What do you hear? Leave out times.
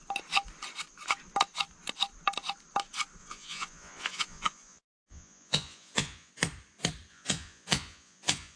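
Knife blade chopping into a green wooden slingshot fork, cutting the notch where the rubber band will be tied. A run of quick, light cuts.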